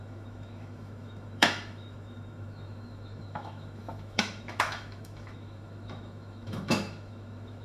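Sharp knocks and clacks of kitchenware while cooking oil is put into a wok: one loud knock about one and a half seconds in, a cluster of lighter knocks around five seconds, and a last pair near the end.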